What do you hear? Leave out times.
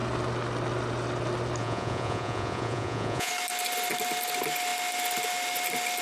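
Steady hum and hiss from the pot of instant noodles simmering on the burner.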